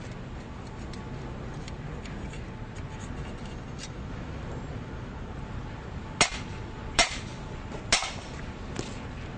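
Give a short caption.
Small light metal clicks of circlip pliers and circlips being worked onto a steel chain-link pin.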